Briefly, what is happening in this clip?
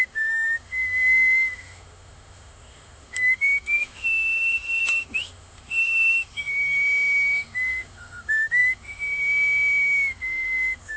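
A person whistling a slow tune.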